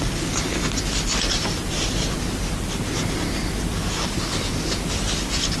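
Thick yarn being pulled and looped by hand around a small wooden tool: soft scratchy rustling of fibre against fingers and wood, with light clicks, the sharpest about one and a half seconds in.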